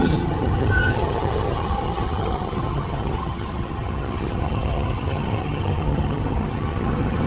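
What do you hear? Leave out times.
Steady low rumble of road traffic heard from inside a car, with a few small clicks as a plastic water bottle is handled.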